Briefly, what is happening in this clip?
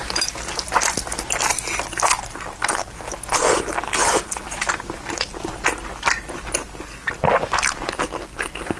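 Close-up chewing of a sticky glutinous rice dumpling (zongzi): wet, sticky mouth clicks and smacks come irregularly throughout as she bites and chews.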